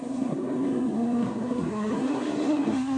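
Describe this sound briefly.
Race car engines at full throttle on a hillclimb, revving up and dropping back with each gear change.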